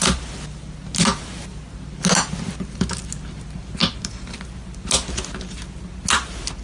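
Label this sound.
slime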